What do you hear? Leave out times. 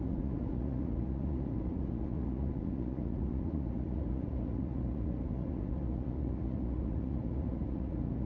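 Tractor-trailer heard from inside the cab at highway speed: a steady low engine drone and road rumble with no change in pace.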